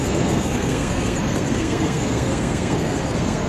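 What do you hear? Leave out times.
Steady rushing of fast whitewater pouring through a lake spillway, a constant low, even roar with no breaks.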